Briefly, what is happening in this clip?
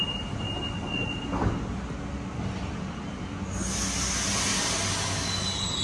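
Sydney Trains Waratah double-deck electric train pulling away from the platform.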